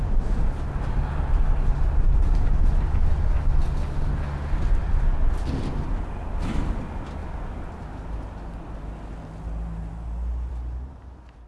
Lithuania, Utena, wind and metallic billboard
windshears on a big metallic billboard